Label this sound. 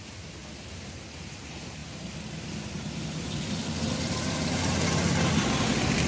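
military vehicle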